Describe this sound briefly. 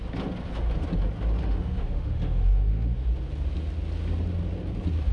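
Rain falling on a car's roof and windshield, heard from inside the moving car over a low rumble of engine and tyres on the wet road.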